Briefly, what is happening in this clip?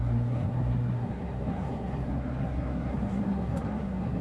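Kenworth C500 truck's diesel engine running under load while driving, heard from inside the cab, its note rising and falling with the throttle.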